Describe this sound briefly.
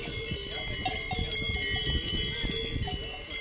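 Cowbells on grazing cattle clanking unevenly, several bells ringing together at different pitches.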